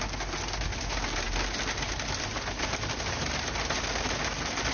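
Hail and rain drumming on a Jeep Wrangler's roof and windshield, heard from inside the cab as a dense, rapid patter of small hits over a steady hiss.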